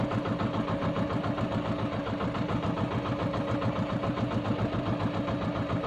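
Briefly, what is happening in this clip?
Outrigger boat's engine running steadily under way, a fast even pulsing beat with no change in speed.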